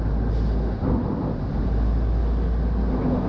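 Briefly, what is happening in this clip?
Canal express boat's diesel engine running steadily, mixed with the rush of its churning wake against the hull.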